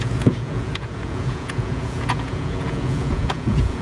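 Scattered sharp clicks and light taps of tools and small metal parts being handled while a washing machine is reassembled, over a steady low hum.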